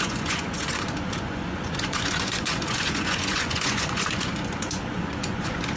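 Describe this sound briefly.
Thin plastic packaging bags crinkling and rustling in the hands as a boxed figure's parts are unwrapped.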